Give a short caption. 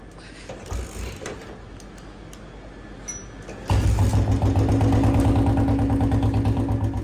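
Royal Enfield Bullet's single-cylinder four-stroke engine: a few knocks.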